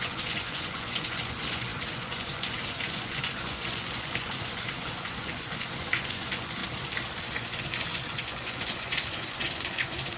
Soundscapes > Nature
Autumn downpour log-cabin Axelfors part 2
Autumn downpour on the wood terrace at log-cabin deep in the forest just outside Axelfors Sweden. Stream-flow. Close to motorway. On a windy day. Sound of rain-drops from the tile rooftop. Original field-recording.
Autumn, backwoods, downpour, field-recording, forest, log-cabin, nature, rain, rain-drops, rainstorm, rooftop, Scandinavia, Sweden, torrent, wilderness, windy, woodlands